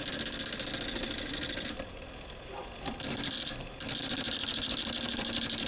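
A 600-watt washing-machine motor runs on a PWM controller while a screwdriver is pressed against its spinning shaft as a brake, giving a high scraping rasp. The rasp is on for about two seconds, stops, comes back briefly, and then runs steadily from about three and a half seconds in as the motor slows under the load.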